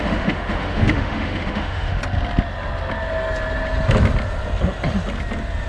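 Rusted 1927 Ford Model T body shell dragged over snow on a tow line, making a steady scraping noise with scattered knocks and rattles from the loose metal body.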